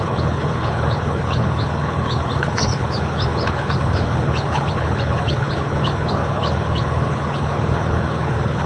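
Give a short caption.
Baby chicks peeping.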